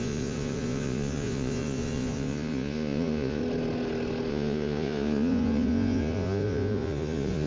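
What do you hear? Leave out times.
Linhai 300cc 2x4 ATV's single-cylinder four-stroke engine running under way.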